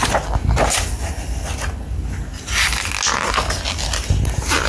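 Paper pages of a picture book being handled and turned: a few short rustles and crackles, the loudest about three seconds in.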